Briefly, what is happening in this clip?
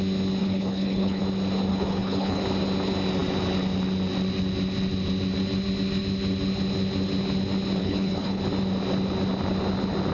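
Electric motors and propellers of an RC quadcopter in flight, heard close up from the camera mounted on it.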